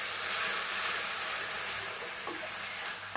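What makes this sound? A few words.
frying food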